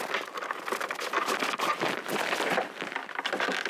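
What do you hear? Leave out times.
Plastic interior trim of a car's rear door being pried off with a trim tool: a run of clicks and crackling of plastic and clips being worked loose, with handling rustle.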